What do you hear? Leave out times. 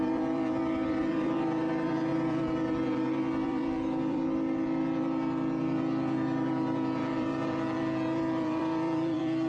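Many ships' horns on the river sounding together in a sustained salute, a steady chord of several pitches held throughout without a break.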